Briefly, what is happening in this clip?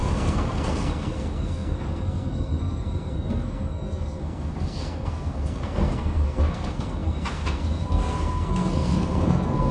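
Tram running, heard from inside the passenger car: a steady low rumble from the motors and wheels on the rails, with a few sharp knocks and brief thin whines now and then.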